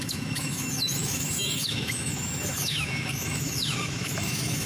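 Baby monkey's faint, high-pitched squeals, each sliding down in pitch, about one a second.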